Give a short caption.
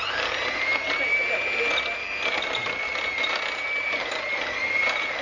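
Electric hand mixer running in a glass bowl of stiff, crumbly cookie dough, a steady motor whine with the beaters rattling through the mixture.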